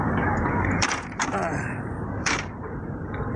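Front grille panel of a Sinotruk Howo dump truck pushed shut by hand, giving three sharp knocks as it closes and latches, the first about a second in. A steady low rumble runs underneath.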